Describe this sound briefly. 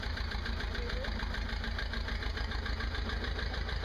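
1979 Belarus 250 tractor's two-cylinder air-cooled diesel idling steadily just after a cold start, with a fast, even beat of firing pulses.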